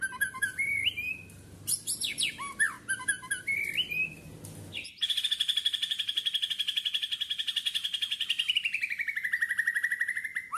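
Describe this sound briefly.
White-rumped shama singing.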